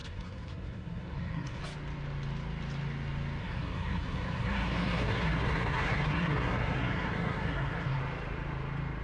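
A motor vehicle passing by, its engine hum and road noise growing louder to a peak about five and a half seconds in and then fading away.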